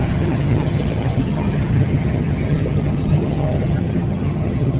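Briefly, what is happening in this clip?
Freight cars of a Buffalo & Pittsburgh train rolling past close by: a steady rumble and clatter of wheels on the rails.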